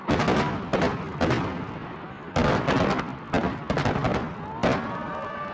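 Fireworks display: aerial shells bursting one after another in quick, loud booms and crackles. In the last second or two, whistles sound over the bursts.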